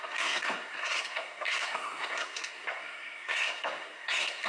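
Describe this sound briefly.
Socket ratchet clicking in repeated short strokes, in runs with brief pauses, as exhaust mounting bolts are wound in by hand.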